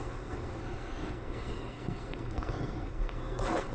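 Shrink-wrapped cardboard trading-card boxes being slid and handled on a tabletop: faint rubbing and scraping, with a few light taps near the end.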